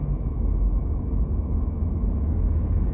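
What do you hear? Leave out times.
Car driving on a highway: steady low road and tyre rumble.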